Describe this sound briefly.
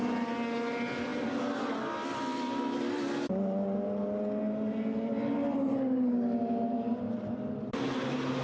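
Touring car race engines at full racing speed, their pitch climbing through the gears and dropping under braking as the cars pass. The sound changes abruptly several times from one shot to the next.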